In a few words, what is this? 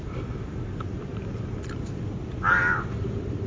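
crow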